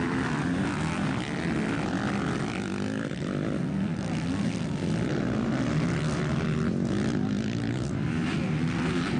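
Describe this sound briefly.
A pack of MX2 motocross bikes racing together: many engines revving hard at once, the pitch wavering up and down continuously as the riders open and close the throttle through the turns.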